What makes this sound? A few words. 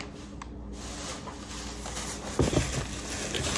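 plastic bag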